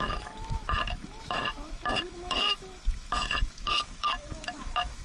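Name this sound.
spoon stirring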